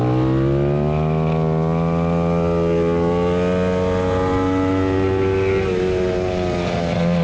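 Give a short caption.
Several Stock 90 class pit bikes racing, their small engines revving up and falling off over and over as the riders accelerate and slow for corners, with more than one bike heard at once.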